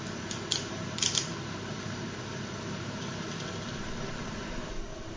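A steady mechanical hum runs underneath, with two or three sharp clicks about a second in as a glass olive oil bottle's cap is twisted open. From about four seconds in, loud low rumbling bumps come from the camera being handled and moved.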